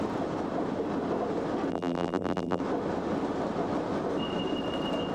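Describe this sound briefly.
Steady running noise inside the cab of Class 87 electric locomotive 87033 travelling at speed, mostly wheels on rails.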